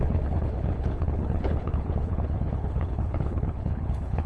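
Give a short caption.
Harley-Davidson Forty-Eight's air-cooled V-twin running through a Vance & Hines exhaust while riding.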